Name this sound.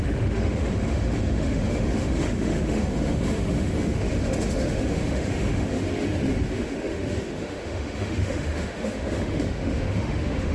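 freight train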